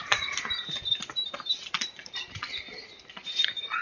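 Hooves of a trotting bull and a man's running footsteps on a brick-paved lane: a quick, irregular run of knocks and scuffs.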